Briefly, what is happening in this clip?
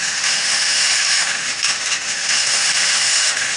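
Homemade marble machine running: glass marbles rattle along wire tracks, with frequent sharp clicks and clacks as they drop and strike each other, over a faint steady hum.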